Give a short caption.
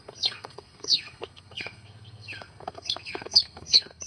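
Baby chicks and ducklings peeping.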